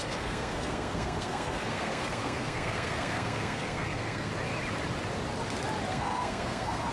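A flock of American coots on open water calling, with short arched calls at irregular intervals over a steady rushing background.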